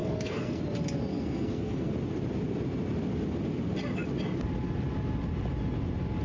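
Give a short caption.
Steady jet airliner cabin noise in flight: a constant low rush of engines and airflow, with a few faint clicks along the way.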